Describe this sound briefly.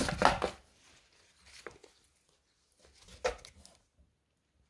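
Scraping and rustling on a cardboard box as a cat shifts inside it.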